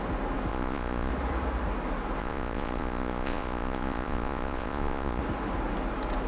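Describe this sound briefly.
Irregular light clicks of a computer mouse and keyboard being worked, sometimes several in quick succession, over a steady low hum and hiss.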